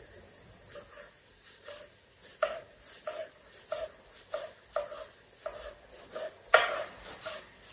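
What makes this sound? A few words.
knife chopping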